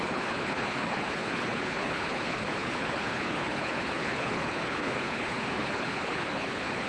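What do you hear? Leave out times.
Heavy rain falling steadily, an even, unbroken hiss of rain with water running off a roof's eaves.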